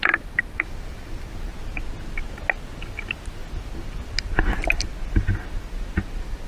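Underwater sound picked up through a waterproof camera housing: a low rumble with scattered sharp clicks and crackles. The loudest cluster of clicks comes just after the start, and a rougher crackle comes about five seconds in.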